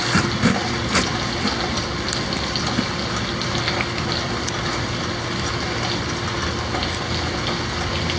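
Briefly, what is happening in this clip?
Steady rain falling, with irregular sharp ticks of drops striking nearby surfaces.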